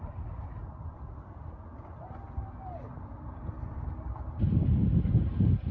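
Low rumble of wind on a phone microphone, with a faint distant voice. About four and a half seconds in, the wind noise turns much louder and gusty.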